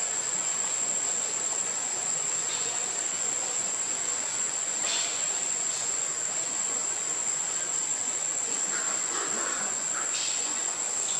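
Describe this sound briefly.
Steady high-pitched insect chorus, crickets or cicadas droning on one unbroken tone, with a few faint clicks scattered through.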